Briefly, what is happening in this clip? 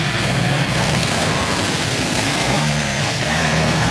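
Engines of several racing quads running and revving together on the track, a dense engine din whose pitch rises and falls as riders throttle through the bend.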